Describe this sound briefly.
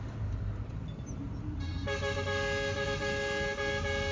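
Truck air horns sounding a multi-note chord in three long blasts.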